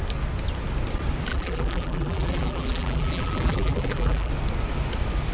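Wind buffeting an outdoor action camera's microphone, a steady low rumble. A few faint high chirps from the house sparrows at the seed feeder come a little past the middle.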